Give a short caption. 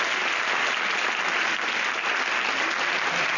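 Audience applauding: a steady, sustained wash of clapping from a large crowd.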